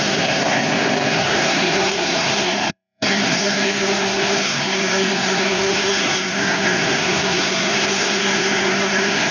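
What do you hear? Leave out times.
A small engine running steadily at a constant speed, broken by three brief dropouts.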